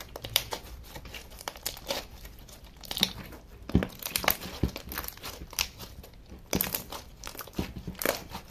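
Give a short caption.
Clear glitter slime with small beads mixed in, being stretched, squeezed and folded by hand.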